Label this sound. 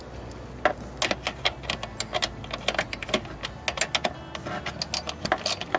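ratchet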